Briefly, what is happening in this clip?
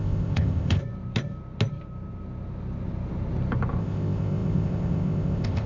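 Engine running steadily at a constant speed.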